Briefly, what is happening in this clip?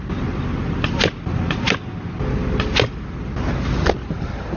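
A compound bow being shot at a foam block target.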